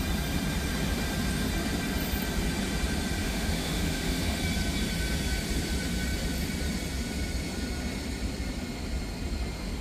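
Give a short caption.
Freight train approaching and passing.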